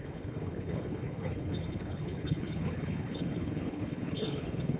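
Motorcycle engine running steadily while riding slowly, mixed with the steady hum of surrounding motorcycle and car traffic.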